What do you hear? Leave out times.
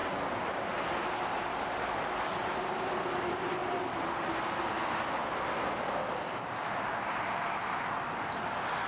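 Road traffic passing: lorries and cars on a main road give a continuous rush of tyre and engine noise. Faint engine tones rise out of it now and then as a lorry draws near.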